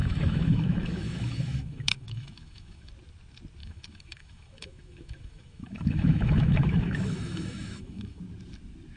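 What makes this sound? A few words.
scuba bubbles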